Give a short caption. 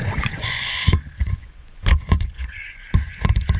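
Underwater sound of a diver's breathing regulator.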